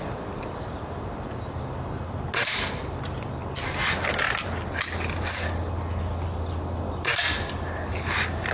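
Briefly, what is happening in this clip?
BB gun being fired repeatedly.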